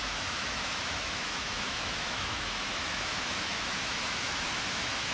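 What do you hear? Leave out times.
Waterfall of about 75 metres: a loud, steady rush of falling water.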